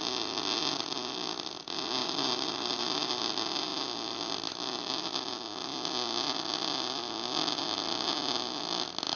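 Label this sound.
welding arc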